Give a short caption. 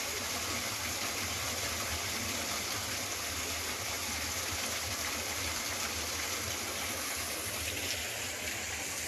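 A small waterfall splashing into a pool, with the steady rush of a stream running through a wooded ravine.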